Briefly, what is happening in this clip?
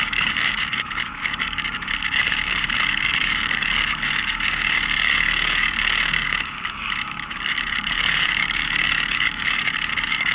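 ATV engine running under way on a muddy trail.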